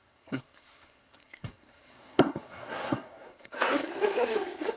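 Thick cardboard pages of a Blu-ray digibook being handled and turned: a few light taps and knocks, a louder knock about halfway, then about a second of cardboard rubbing and sliding near the end.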